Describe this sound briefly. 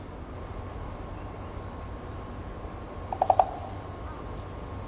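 White-backed woodpecker drumming.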